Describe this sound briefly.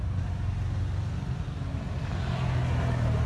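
A motor vehicle's engine hums low and steady.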